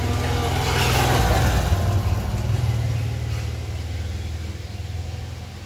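A motor vehicle's engine running, growing louder between about a half and two and a half seconds in and then fading.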